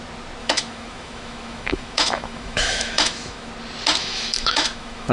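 Computer keyboard keys pressed one at a time, about nine sharp clicks at uneven intervals, as the same key is struck again and again to jump from one search match to the next.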